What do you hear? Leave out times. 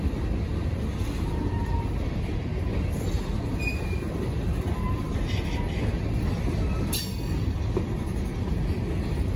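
Freight train's covered hopper cars rolling past: a steady rumble and clatter of steel wheels on the rails, with brief high wheel squeals now and then.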